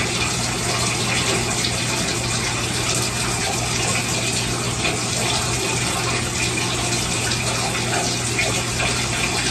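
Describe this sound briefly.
Bathtub tap running in a steady, unbroken stream.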